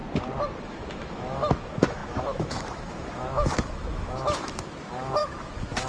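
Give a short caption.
Geese honking over and over.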